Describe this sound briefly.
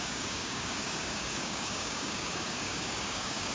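Steady rush of water pouring down a natural waterfall.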